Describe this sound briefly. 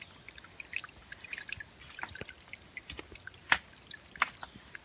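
Songbirds chirping.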